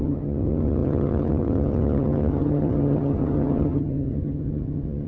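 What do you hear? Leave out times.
KTM 1190 Adventure R's V-twin engine heard from on board while riding, pulling hard.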